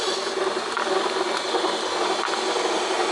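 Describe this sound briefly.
Electric motor and gear drivetrain of a 1:10 scale RC crawler whining steadily as it crawls over loose rock and dirt, with scattered clicks and crunches from the tyres on gravel.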